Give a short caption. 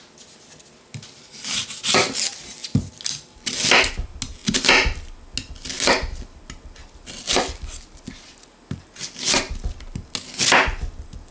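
Boneless chicken thigh fillets sizzling steadily as they sear in a hot stainless steel pot, with small ticks as tongs turn them.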